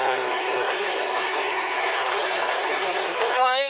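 Revo ultralight trike's engine and pusher propeller droning steadily in cruise flight, a constant hum under a rush of wind noise.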